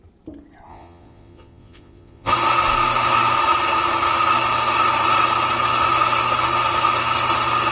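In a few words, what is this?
coffee grinder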